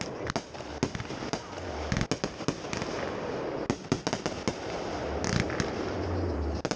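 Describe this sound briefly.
Aerial fireworks bursting: a long run of sharp bangs and cracks at irregular intervals, some coming in quick clusters.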